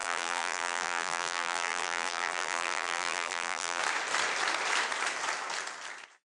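Audience applauding steadily, a dense patter of many hands clapping that eases off slightly and then cuts off suddenly just before the end.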